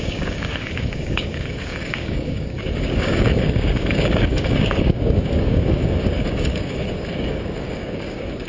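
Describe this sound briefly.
Wind buffeting a helmet-mounted GoPro's microphone at speed, mixed with the downhill mountain bike's tyres crunching over dirt and rock and the bike rattling, with a few sharp knocks.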